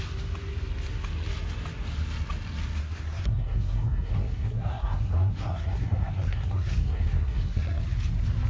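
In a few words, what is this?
wind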